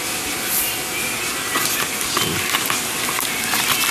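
Handling noise of small cardboard firework boxes: a light click as one is set down, then scattered soft taps and ticks as items are shuffled in a packed carton, over a steady hiss.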